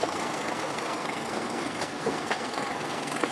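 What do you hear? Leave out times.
Class 31 diesel locomotive's English Electric engine working under power.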